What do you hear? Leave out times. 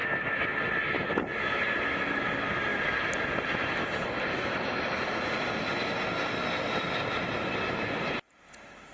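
British Airways Boeing 747-400 taking off, its four Rolls-Royce RB211 turbofans at takeoff thrust: loud, crackling jet noise with a whine that slowly falls in pitch as it climbs away.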